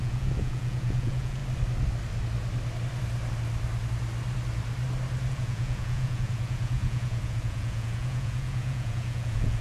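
Small waterfall spilling over a curved stone weir into a pool: a steady rushing of water with a strong low rumble.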